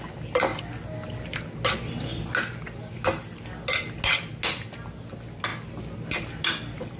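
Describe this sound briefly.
A metal utensil stirring raw chicken pieces in marinade in a cut-glass bowl.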